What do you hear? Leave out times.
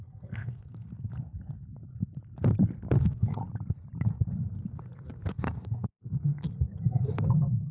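Underwater sound picked up through a camera housing: a low rumble of moving water with gurgling and many scattered clicks and crackles.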